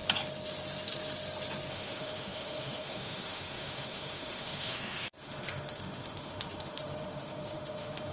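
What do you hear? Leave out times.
Butter sizzling in an aluminium frying pan while a metal spoon stirs and clicks against the pan.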